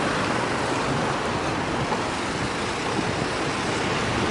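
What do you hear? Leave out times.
Street traffic: vehicle engines and tyre noise running steadily.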